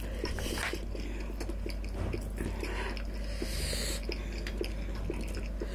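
Close-miked chewing and wet mouth sounds of people eating sushi and noodles, with many small clicks, a sharper click just under a second in, and a soft hiss around four seconds in.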